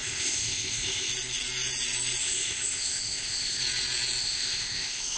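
Dremel rotary tool with a thin cutoff wheel grinding the end of a small steel grub screw flat and shorter: a steady high hiss of the wheel on metal over the hum of the tool's motor.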